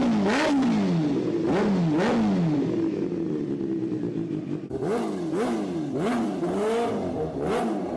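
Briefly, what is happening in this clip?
Supercharged Kawasaki Ninja H2 inline-four engine idling steadily through an Akrapovič slip-on exhaust.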